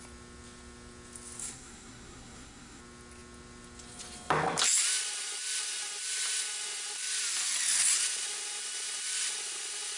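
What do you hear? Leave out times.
Angle grinder with a sanding disc sanding a wooden hammer handle, in two long loud passes with a short touch before them.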